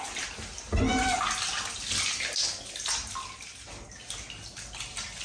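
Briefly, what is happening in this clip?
Water splashing in a shallow bathtub as a wet cat is washed by hand.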